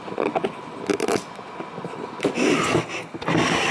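Clicks and knocks of handling, then clear plastic wrapping crinkling and rustling about two and a half seconds in.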